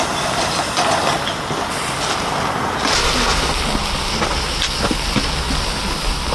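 Clams and shrimp sizzling on a charcoal grill: a steady hiss with scattered sharp pops and crackles. The hiss turns brighter and louder about three seconds in.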